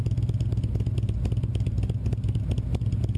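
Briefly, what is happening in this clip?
2015 Harley-Davidson Street Glide Special's air-cooled Twin Cam 103 V-twin running steadily, with no revving, through Vance & Hines Power Duals headers and 4½-inch High Output slip-on mufflers fitted with their baffles, and a Screaming Eagle open air cleaner. The exhaust note is loud and deep.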